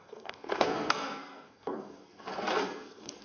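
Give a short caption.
Power cord being pulled out of the cord reel of a Dirt Devil DD7014 Popster canister vacuum cleaner in repeated pulls.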